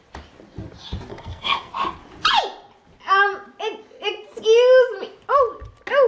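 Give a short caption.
A toddler's high-pitched wordless vocalising.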